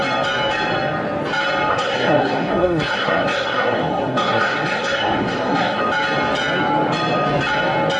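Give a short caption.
Church bells ringing a continuous peal, strike after strike over their lingering ringing tones.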